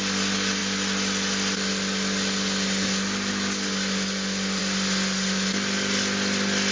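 Electric bench polisher running, its buffing wheel spinning as a small brass fitting is pressed against it and polished: a steady motor hum under the hiss of the wheel on the metal.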